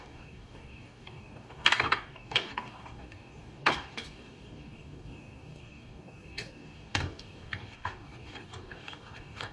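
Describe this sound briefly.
Scattered light clicks and taps of hands handling wires and plastic parts in the Hunter Pro-HC irrigation controller's wiring compartment.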